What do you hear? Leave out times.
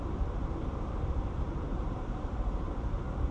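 Steady road noise from a car travelling at highway speed, heard inside the cabin: tyre roar and engine hum.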